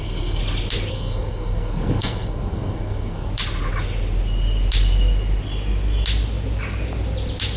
Genappe, Belgique - Electrical fence
During a walk in Genappe, I noticed a small problem in an electrical fence. A short circuit makes tac tac tac...